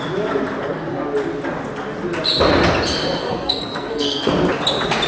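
Table tennis being played in a large echoing sports hall: sharp clicks of the ball against bats and table, with short high squeaks. A louder sharp knock comes about two seconds in. Background voices carry through the hall.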